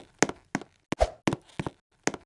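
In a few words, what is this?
tapping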